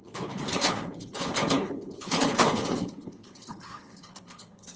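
Wheeled stainless steel hopper stand being pushed across concrete: its metal frame and casters rattle and clank in a run of jolts that die down after about three seconds.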